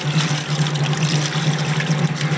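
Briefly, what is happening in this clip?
Water poured from a jug trickling and splashing over whole eels as hands rub and scrub them clean on a wet concrete floor, over a steady low hum.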